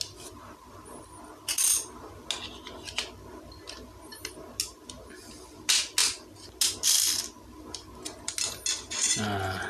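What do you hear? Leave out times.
AA batteries being pressed into the plastic battery compartment of a vintage toy RC car: an irregular run of sharp clicks and clacks as the cells snap against the metal terminals.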